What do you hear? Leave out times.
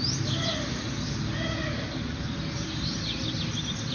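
Small birds chirping and calling on and off, over a low steady background hum.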